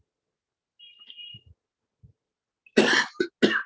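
A man coughing, three quick coughs close to the microphone about three seconds in. A faint, short high beep comes about a second in.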